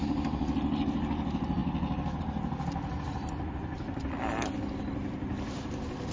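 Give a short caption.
Handling noise of a 330 Conibear body-gripping trap being forced shut against its springs and set by hand.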